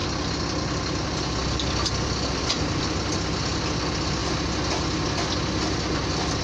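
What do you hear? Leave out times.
Truck engine idling steadily, running to build air pressure for the air brakes.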